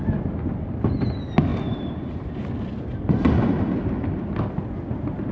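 Consumer fireworks going off on many sides: a constant rumble of distant bangs, with several sharp cracks closer by. About half a second in, a high whistle falls slightly in pitch for about a second.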